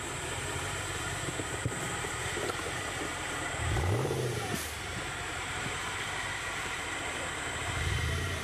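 Off-road 4x4 engine running, revving up and back down once about four seconds in and picking up again near the end, over a steady noisy background. A single sharp knock sounds about two seconds in.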